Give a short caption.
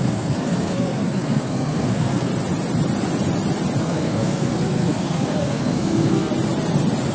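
Flash-flood torrent rushing down a swollen mountain stream: a loud, steady noise of churning muddy water.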